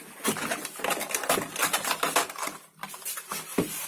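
Quick, irregular clicking and rattling of bottles and containers being handled on a fridge's door shelf, dense for the first few seconds and then sparse, over a faint steady low hum.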